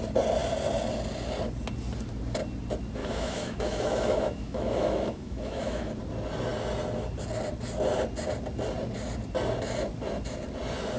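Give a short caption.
Sharpie permanent marker drawing on paper: faint, irregular short strokes of the felt tip rubbing across the sheet, with brief pauses between them.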